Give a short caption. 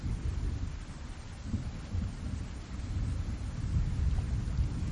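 Steady rain with low rolls of thunder.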